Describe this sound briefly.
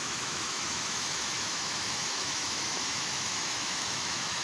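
Fast river water rushing over rocks in rapids, a steady, unbroken rush.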